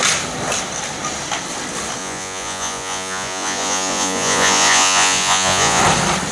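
Empty plastic bottles tied behind a mobility scooter knocking and clattering as it drives in tight circles on concrete, with a few sharper knocks among them.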